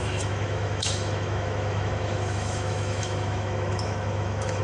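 A steady low mechanical hum, like a kitchen fan or appliance, with a few light clicks and taps; the sharpest click comes about a second in.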